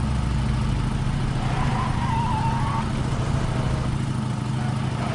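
Motorcycle engine running steadily at cruising speed, with rushing wind noise, heard from on board the moving bike. A faint high whine comes in about one and a half seconds in and again near the end.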